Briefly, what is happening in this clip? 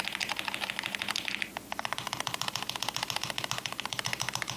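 Mode Eighty tenkeyless mechanical keyboard with stock, lightly pre-lubed Mode Reflex linear switches being typed on quickly: a steady stream of key clacks, broken by a few brief pauses.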